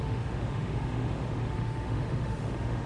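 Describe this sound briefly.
Steady low hum of a stationary JR West 285-series Sunrise Express sleeper train at a platform with its passenger door open, its onboard equipment running.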